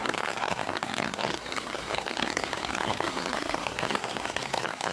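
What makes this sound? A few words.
water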